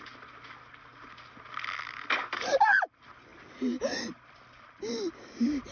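A woman's distressed gasps and short cries over a steady background hiss, with a burst of sharp noise about halfway through.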